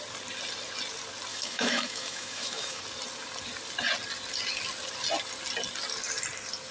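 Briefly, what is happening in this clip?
A wooden spatula stirring chopped onions and tomatoes in oil in a nonstick kadhai, faint scraping with a few light knocks over a soft frying sizzle.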